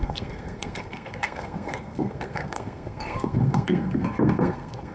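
Hound puppy feeding at its bowl on the floor: irregular soft clicks and crunches of eating. A few faint low voice sounds come in about three and a half to four and a half seconds in.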